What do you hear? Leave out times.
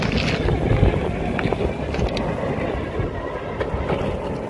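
Traxxas TRX-4 Bronco RC crawler working its way over loose dirt and rocks: a faint steady whine from its electric motor and gears under scattered scrapes and clicks of the tyres on soil and stones.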